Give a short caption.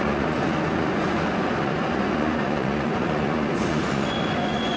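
Type 81-717.4/714.4 metro train in a station: a steady rumble and hum.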